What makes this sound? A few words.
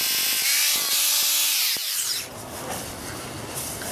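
hammer drill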